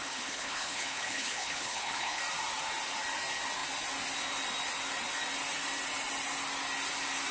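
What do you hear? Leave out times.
Electric hair dryer running steadily: a constant rush of air over a low motor hum.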